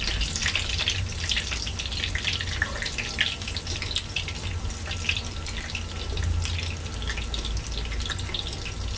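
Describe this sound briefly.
Hot oil sizzling and crackling steadily as a panful of dahi bara batter fritters deep-fries.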